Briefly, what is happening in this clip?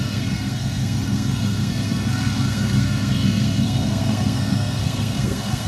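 Claas Arion tractor pulling a Claas large square baler, its diesel engine running steadily under load with the baler's working clatter.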